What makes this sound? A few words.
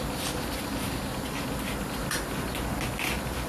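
watch case back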